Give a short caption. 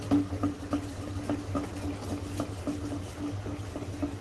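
Motor-driven metal meat grinder running with a steady hum while its auger grinds umbrella-shaped chocolate candies, with continual clicking and rattling of pieces in the metal hopper.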